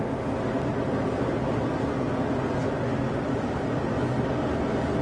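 Loud, steady machine rumble with a constant low hum, unchanging throughout.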